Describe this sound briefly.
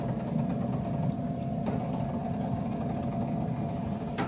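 Steady hum of a pellet grill's fan running, with a faint thin whine above it. A few faint clicks come as pork chops are set on the wire grate.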